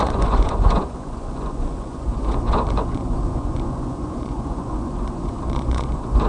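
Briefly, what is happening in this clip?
Road and cabin noise of a vehicle driving through city traffic.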